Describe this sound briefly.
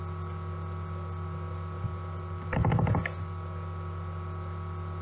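Steady electrical mains hum with a stack of even overtones running under the recording, the sign of a poor microphone or audio setup.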